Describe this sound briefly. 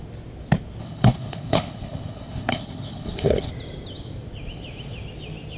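Pine wood being chopped into chunks.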